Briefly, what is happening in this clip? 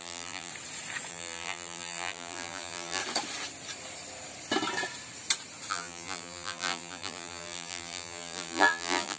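Steady high-pitched chirring of insects.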